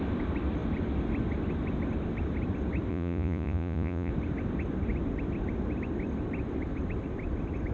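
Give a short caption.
Antonov An-225 Mriya's six D-18T turbofans, a steady distant rumble as the aircraft climbs away.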